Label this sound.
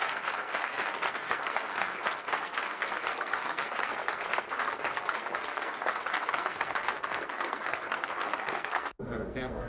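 applause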